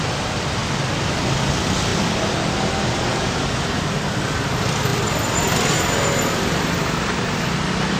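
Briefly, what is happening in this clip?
Road traffic running steadily by on a city street.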